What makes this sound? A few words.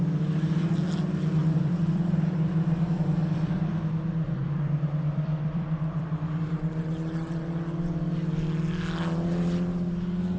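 race car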